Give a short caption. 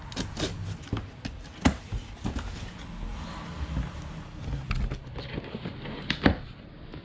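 Scissors cutting the packing tape on a cardboard box while the cardboard is handled: irregular rustling and scraping, with scattered sharp clicks and knocks.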